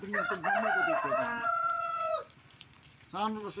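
A rooster crowing once: a long call that ends in a steady held note and drops away about two and a half seconds in, heard over a man's chanted recitation.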